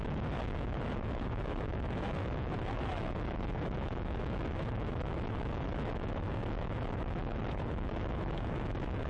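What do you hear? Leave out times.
Bass boat under way on its outboard motor: a loud, steady rush of engine, water and wind buffeting the microphone.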